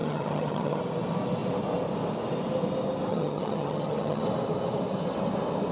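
Washington Metro train running, heard from inside the railcar: a loud, steady rumble of the car on the rails with a faint steady hum.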